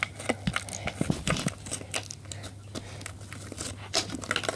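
Slime being pressed and spread flat with fingers on a tray, making small sticky clicks and crackles, with two louder snaps, one about four seconds in and one just before the end.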